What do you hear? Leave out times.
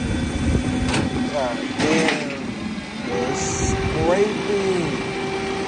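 Rollback tow truck's winch drive running with a steady whine as it drags the car up the tilted bed.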